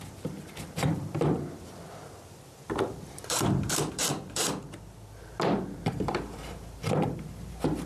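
Knocks and clunks on a wooden stud wall as a plastic fence energizer is held against it and fastened with a cordless drill. There is a quick run of about five sharp clicks in the middle.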